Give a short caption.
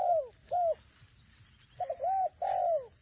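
Decoy zebra dove in a rattan cage cooing.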